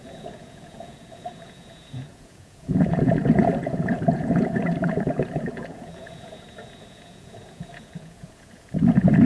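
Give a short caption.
A scuba diver's breathing heard underwater.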